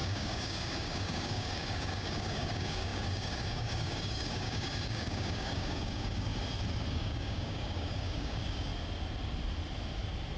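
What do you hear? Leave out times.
Boeing 737-800 jet engines (CFM56-7B turbofans) running at low thrust.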